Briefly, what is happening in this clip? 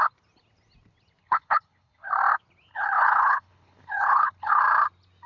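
Wild turkey gobbling: a string of about seven short, harsh calls with brief gaps between them.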